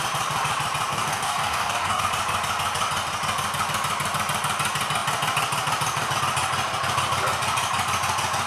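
1996 Suzuki Intruder 1400's V-twin idling steadily through aftermarket exhaust pipes.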